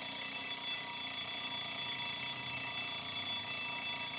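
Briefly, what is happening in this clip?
Jaz mechanical alarm clock's bell alarm going off.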